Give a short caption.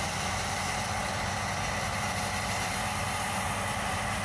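Bizon combine harvester running steadily while harvesting barley: a continuous engine and machinery drone.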